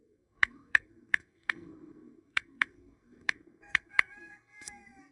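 About ten separate taps on a smartphone's on-screen keyboard as a phone number is keyed in, each a short sharp click at an uneven pace. Two short pitched calls come in near the end.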